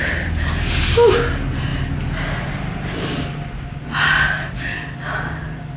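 A woman breathing hard and gasping, out of breath from the exertion of holding a one-minute plank: a run of heavy breaths, one about half a second in voiced into a short falling sigh.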